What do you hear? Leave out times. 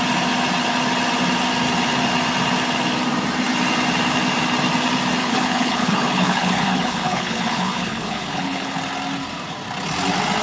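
Mitsubishi Canter crane truck's diesel engine running steadily to power the hydraulic crane.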